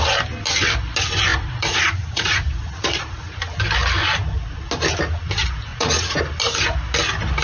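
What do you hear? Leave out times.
Metal ladle scraping and clinking against a steel wok as it stirs a sizzling, bubbling sugar-and-garlic sauce.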